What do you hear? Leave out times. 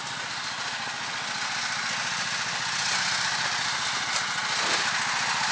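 Small engine of a Rybak motorized towing dog (snow tug) running steadily as it pulls a loaded sled, getting gradually louder as it approaches.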